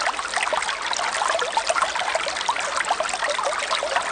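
Shallow stream babbling over rocks: a steady rush of water thick with small bubbling gurgles.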